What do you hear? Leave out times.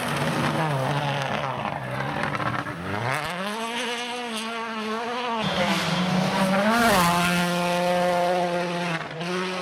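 Turbocharged four-cylinder rally cars at full throttle on a gravel stage, one after another. The engine note climbs and drops several times with gear changes and lifts.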